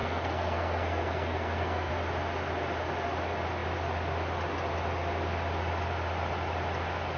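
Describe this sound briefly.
Steady cabin noise in the cockpit of a Bombardier Q400 turboprop in cruise: a constant low propeller drone under an even rush of airflow and ventilation.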